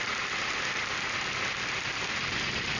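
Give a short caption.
Light aircraft's piston engine and propeller running at low taxi power, heard from inside the cockpit as a steady drone with hiss.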